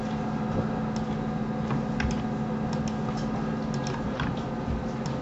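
Scattered, light clicks of a computer keyboard and mouse being worked, over a faint steady low hum.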